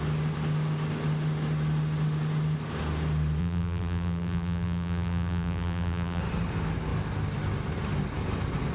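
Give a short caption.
Single-engine propeller plane's engine heard from inside the cockpit, running loudly and steadily on the runway.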